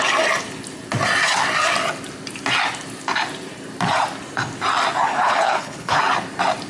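Wire potato masher working through wet, soupy cornbread dressing in a roasting pan: a series of irregular squelching mashing strokes.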